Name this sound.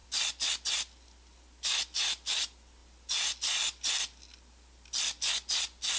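spray can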